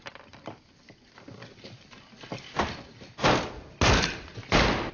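Blows landing in a beating: a few light knocks, then three heavy thumps about half a second apart.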